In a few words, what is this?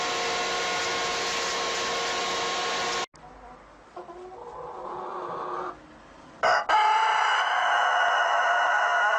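leaf blower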